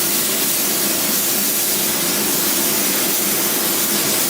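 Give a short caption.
Small soda blasting unit spraying baking soda with compressed air against a wooden nightstand: a faint, steady hiss.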